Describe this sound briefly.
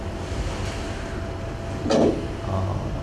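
Steady low hum of a room's ventilation.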